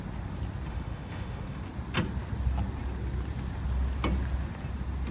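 A Debon Cargo P2 enclosed trailer is wheeled by hand across a gritty lot, giving scattered sharp clicks and scuffs over a low steady rumble.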